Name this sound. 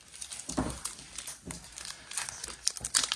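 card pack wrapper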